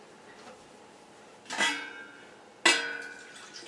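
Stainless steel saucepan clanking twice as it is handled, the second clank about a second after the first, each ringing out briefly.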